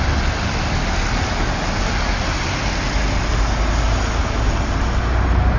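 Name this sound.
bus engine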